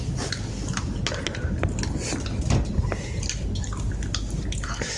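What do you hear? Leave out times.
A Shiba Inu chewing a milk-flavoured dog chew, with irregular crunching clicks as it bites down.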